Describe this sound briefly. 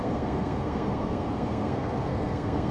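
Caterpillar C9 ACERT diesel engine of a 2004 Neoplan AN459 articulated bus, heard on board from a rear seat.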